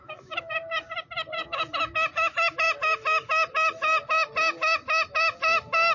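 Green junglefowl calling in a rapid run of repeated notes. The run starts soft and grows louder over the first two seconds, then holds at about four loud notes a second.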